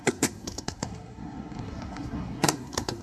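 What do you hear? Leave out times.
Fireworks display: aerial shells bursting in a run of about nine sharp bangs at irregular intervals.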